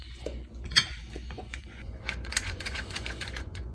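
Metal ice cream scoop working vanilla ice cream out of a tub and onto a ceramic plate: one sharp click about a second in, then a quick run of small clicks and scrapes in the second half.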